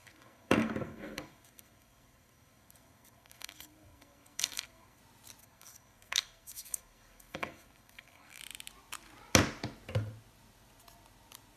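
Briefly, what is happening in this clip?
Craft paper rustling and crinkling as paper-flower petals are handled and pinched into shape.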